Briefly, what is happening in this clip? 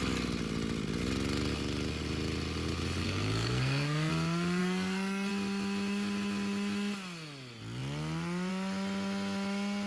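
Mitsubishi TB26 26cc two-stroke brush cutter engine idling.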